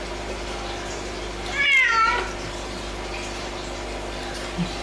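A domestic cat meowing once, about two seconds in, the pitch dropping toward the end of the call.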